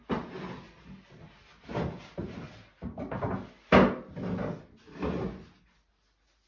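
18 mm birch plywood panels knocking and scraping against each other as they are slotted together, a series of wooden knocks with the sharpest and loudest about four seconds in.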